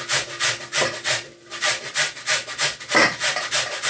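Carrot being grated on a flat metal hand grater into a steel bowl: quick, rhythmic rasping strokes, about five or six a second, with a short break near one and a half seconds in. One louder sharp clack comes about three seconds in.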